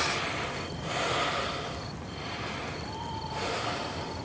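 A person breathing heavily: about three slow, audible breaths a second or so apart.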